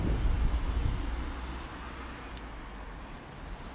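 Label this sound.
road traffic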